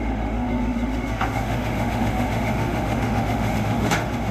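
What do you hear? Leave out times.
Diesel engines running steadily: an L&T-Komatsu PC crawler excavator at work and a Mahindra tractor idling close by. There are a few sharp knocks along the way.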